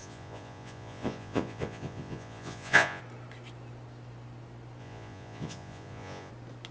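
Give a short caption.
A clear acrylic stamp block knocking and tapping against the card and tabletop as it is pressed down and lifted during stamping: several sharp knocks.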